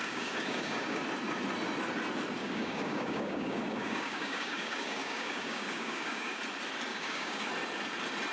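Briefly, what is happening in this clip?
Coal gondola cars of a long freight train rolling past close by: a steady clatter of steel wheels on the rails, with faint thin high squealing tones over it.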